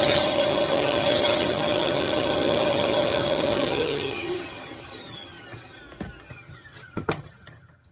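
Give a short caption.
Vacmaster vacuum cleaner running, its plastic wand sucking small buttons, coins and ring-pull tabs that clatter and crunch up the tube.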